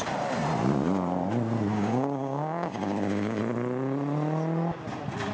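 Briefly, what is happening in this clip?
Rally cars on a tarmac stage. First a BMW E30 course car runs with a siren wailing slowly up and down over its engine.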